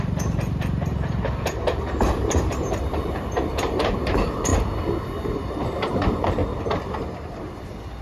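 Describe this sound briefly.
Hiroden 1000-series Green Mover LEX low-floor trams running over street track on a curve.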